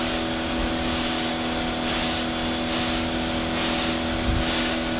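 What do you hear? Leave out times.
Electric pressure washer running with the gun triggered: the pump motor hums steadily while the high-pressure jet hisses from the nozzle.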